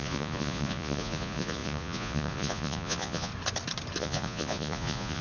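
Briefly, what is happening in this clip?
A horse's hoofbeats in the quick, even four-beat rhythm of the single-foot gait, a steady clip-clop, over the low rumble of the car travelling alongside.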